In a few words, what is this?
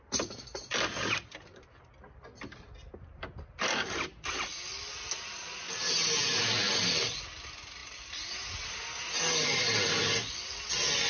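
power drill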